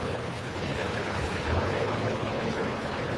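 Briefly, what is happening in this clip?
Wind rushing steadily.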